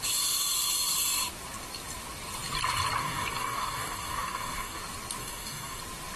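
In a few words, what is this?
scuba regulator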